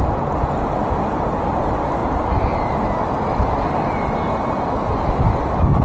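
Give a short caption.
A large flock of shorebirds calling all together, many overlapping calls merging into a steady chatter.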